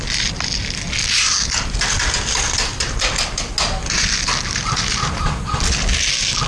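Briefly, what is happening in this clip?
An airsoft magazine being loaded.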